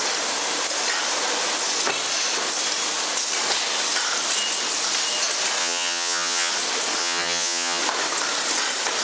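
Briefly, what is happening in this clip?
Beverage filling production line machinery running: a steady mechanical clatter with many small clicks throughout, and a faint high tone that comes and goes a few times.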